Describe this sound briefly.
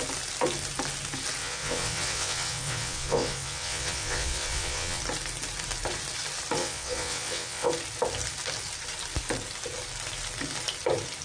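Chopped ginger sizzling in hot oil in a nonstick wok, a steady hiss, with occasional taps and scrapes of the spatula against the pan as it is stirred.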